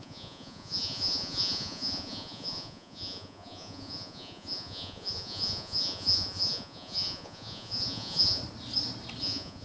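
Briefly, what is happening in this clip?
A bird chirping over and over.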